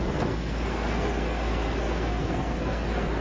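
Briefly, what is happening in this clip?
A heavy truck engine running steadily.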